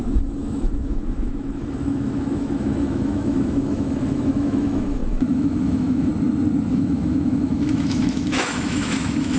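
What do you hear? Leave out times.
Propane burner of a ToAuto metal-melting furnace running steadily while preheating the furnace and crucible, a continuous low sound.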